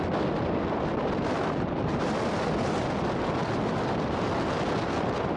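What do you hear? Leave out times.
Wind buffeting the microphone, a steady loud rumble with hiss above it.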